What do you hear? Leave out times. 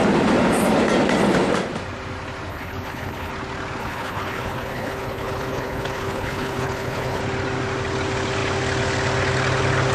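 A Class 46 Peak diesel locomotive passes close with its coaches, a loud rush with wheels clicking over the rail joints. After a sudden cut, Class 44 Peak D4 'Great Gable' and its Sulzer 12-cylinder engine drone steadily, growing louder as the locomotive approaches and passes.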